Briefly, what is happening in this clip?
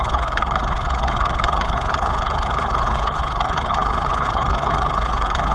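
Farmall H tractor's four-cylinder gasoline engine idling steadily, heard close to its freshly reinstalled carburetor.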